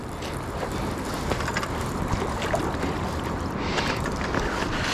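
Steady wind and water noise with a few faint, short clicks.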